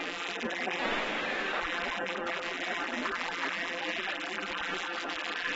A recording made while learning about using a stereo shotgun microphone. I climbed up 4 flights of stairs in the Glass tank and took the lift back down. liked the echo in the stairwell and the sense of volume of the spaces.
United Kingdom, European Union, 11 July 2013, 11:00